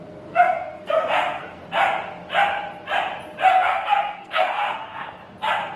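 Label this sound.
dog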